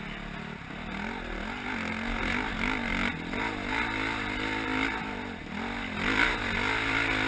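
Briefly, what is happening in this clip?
Dirt bike engine running while riding a dirt trail, its pitch rising and falling as the rider works the throttle, under steady wind rush on the microphone.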